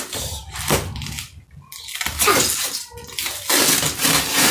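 Packaging and fabric rustling and crinkling as a garment is handled and unwrapped, with a sharp click about half a second in; the rustling grows louder and denser in the second half.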